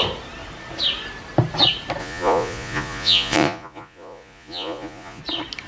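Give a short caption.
A screwdriver pressed into the knockout holes on the bottom of a plastic flower pot, with small clicks and taps.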